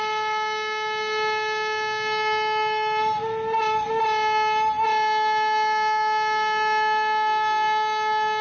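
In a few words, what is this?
train horn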